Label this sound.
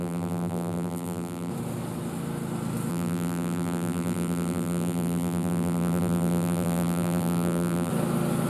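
truck engine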